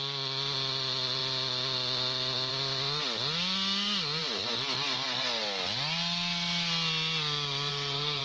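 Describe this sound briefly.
Stihl two-stroke chainsaw cutting into the base of a teak trunk at high revs.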